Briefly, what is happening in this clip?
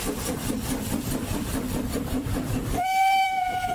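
A train running with a rhythmic clatter.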